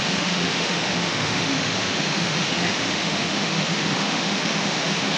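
A fast, swollen stream rushing over stones, a steady hiss of water, with the low hum of a backhoe loader's engine running under it. A cat meows faintly once or twice, the last near the end.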